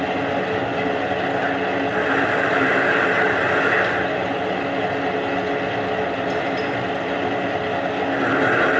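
Small bench metal lathe running with a steady motor hum. The cutting tool, fed by hand into the spinning steel workpiece, adds a hissing scrape twice: about two and a half seconds in for two seconds, and again from about eight and a half seconds in.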